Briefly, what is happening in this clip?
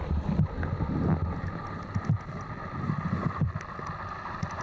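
Stream water running steadily, with wind buffeting the microphone in irregular low rumbles.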